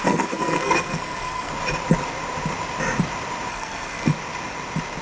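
Plastic sit-on-top kayak being paddled: a low wash of water against the hull broken by a few short knocks, the loudest about two seconds in, over a faint steady whine.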